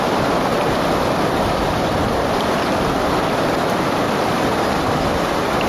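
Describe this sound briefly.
Whitewater creek rapids rushing steadily, with wind buffeting the microphone.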